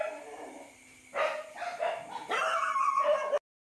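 Several dogs at a shelter barking and yipping in three bursts, the last lasting about a second. The sound cuts off suddenly shortly before the end.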